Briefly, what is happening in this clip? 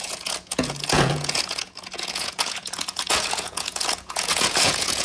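Crinkling of a Brita pitcher filter's printed wrapper as it is opened and handled.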